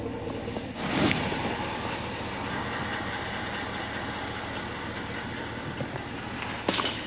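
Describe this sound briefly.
Hard plastic toy parts knocking and clattering together as they are handled.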